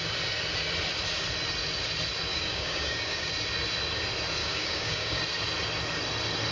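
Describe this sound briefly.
Freight train of tank cars rolling past: steady, loud noise of steel wheels running on the rails, without horn.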